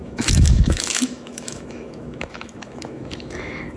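Plastic sleeve of spice-jar labels crinkling as it is handled, with a handling bump about half a second in. Faint scattered clicks and rustles follow.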